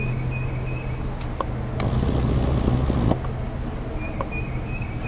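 Steady low hum and a swell of low rumble midway, with a faint high bird call held for about a second, twice, and a few light taps.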